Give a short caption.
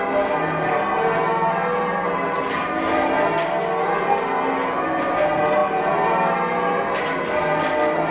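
Change ringing on a ring of church bells, most of them cast by Thomas Rudhall in 1773, with a tenor of 20-3-5 in D, heard from the ringing chamber below the bells. The bells strike one after another in a continuous, even rhythm, with the tones overlapping.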